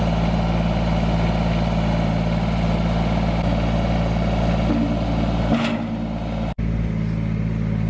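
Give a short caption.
Kubota compact loader tractor's diesel engine running steadily under throttle.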